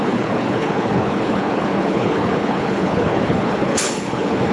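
Steady rushing noise with a faint hum beneath it, and one sharp click about three and a half seconds in.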